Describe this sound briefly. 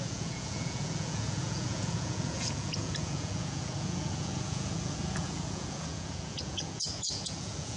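A steady low rumble.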